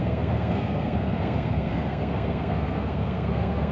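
Motorised paddy thresher running steadily while threshing rice: a loud, even mechanical drone from the machine as it strips grain from the straw and blows the straw out of its chute.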